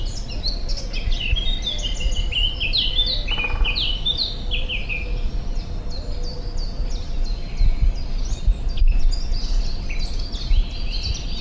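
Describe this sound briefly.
Small birds chirping and twittering continuously over a faint steady hiss.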